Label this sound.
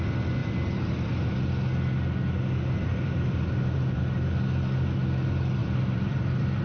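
aircraft engine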